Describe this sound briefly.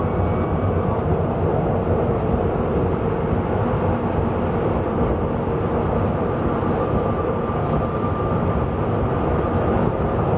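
Duewag B80D light-rail car running between stops.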